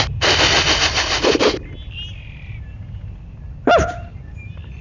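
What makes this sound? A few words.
dog sniffing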